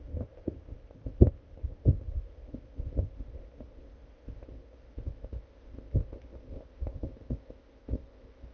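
Muffled underwater rumble with irregular, uneven low thumps, as picked up by a GoPro in its waterproof housing sitting in shallow water inside a fish trap. The strongest thump comes about a second in.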